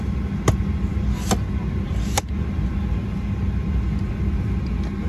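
Four sharp taps in the first two and a half seconds as a hand pats a lowered plastic seatback tray table, over the steady low rumble of a Boeing 737-900ER's passenger cabin.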